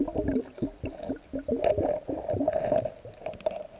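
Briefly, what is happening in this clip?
Gravel and cobbles being dug and shifted by a gloved hand underwater, heard through the camera underwater: stones clicking and scraping against each other over murky water gurgling.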